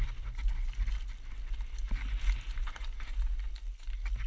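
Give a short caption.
Wind buffeting the microphone as a Specialized Enduro Elite full-suspension mountain bike runs fast down a dry dirt trail, with steady tyre noise on dirt and stones and the bike clattering over bumps.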